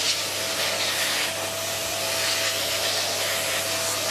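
Vacuum cleaner running steadily, a continuous airy hiss with a faint whine, its nozzle sucking crumbling old foam out of a mechanical calculator.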